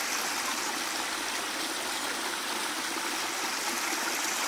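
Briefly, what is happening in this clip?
Water pouring steadily out of concrete culvert pipes and splashing down into a shallow channel.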